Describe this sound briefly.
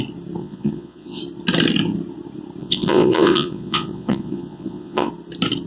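Wet squelching and slapping of raw chicken pieces being kneaded by hand in a marinade, in an irregular series of short bursts.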